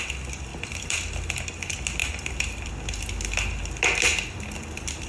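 Wood fire crackling in a fireplace: scattered sharp pops and clicks over a faint low rumble, with a short cluster of louder pops about three and a half seconds in and another near the end.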